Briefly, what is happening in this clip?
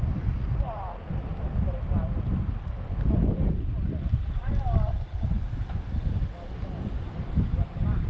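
Wind rumbling over a bike-mounted microphone, with tyre noise from a road bicycle riding along a paved path.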